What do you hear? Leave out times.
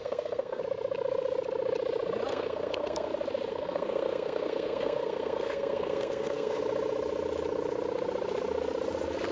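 Kite hummer (sendaren) of the 'gerr' type on a large flying kite, its plastic-film (mika) blade vibrating in the wind.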